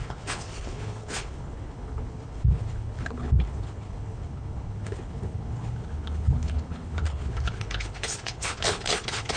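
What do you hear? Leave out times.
Stiff-bristled carpet brush scrubbing a car's cargo-area carpet in rapid back-and-forth strokes.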